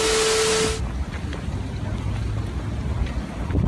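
A sharp burst of static-like hiss with a steady hum-like tone under it, lasting under a second, then low wind rumble on the microphone, with irregular bumps of camera handling starting near the end.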